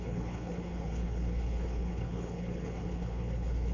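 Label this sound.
machine hum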